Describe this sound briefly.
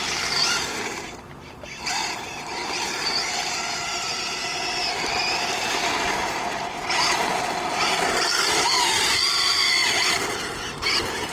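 Electric motor and drivetrain of a 1/10-scale Exceed RC Madspeed Drift King drift car whining, the pitch rising and falling with the throttle as it drifts.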